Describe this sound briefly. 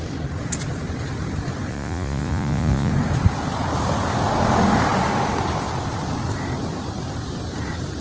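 Motor vehicle running, with a steady low road rumble.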